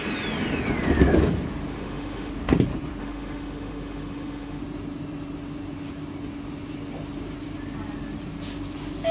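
Doors of a C151A metro train sliding shut: a falling whine as they close, a thud as they meet about a second in, and a second thud a second and a half later. Then the steady hum of the train standing at the platform.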